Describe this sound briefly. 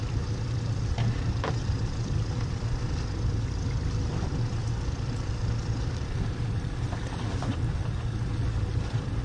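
Honda 90 hp four-stroke outboard motor running at a steady low trolling speed, a constant low hum, with a few short knocks and taps over it.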